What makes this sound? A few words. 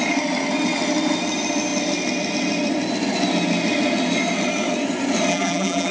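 bandsaw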